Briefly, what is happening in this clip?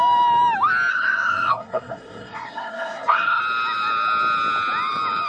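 Roller-coaster riders screaming: about four long, held, high-pitched screams one after another.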